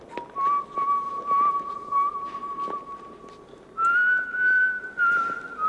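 A man whistling a slow tune in long held notes, stepping up in pitch about three and a half seconds in, over the steady footsteps of hard-soled shoes on pavement.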